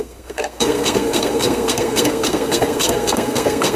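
Electric sewing machine starting up about a second in, then stitching a seam at a steady speed: a motor hum with a rapid, even ticking of the needle strokes.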